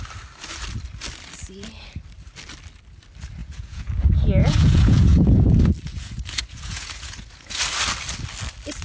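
Dry dead strawberry leaves rustling and crinkling as they are handled and gathered, with scattered small clicks. A loud low rumble lasts about two seconds midway, and a burst of rustling comes near the end.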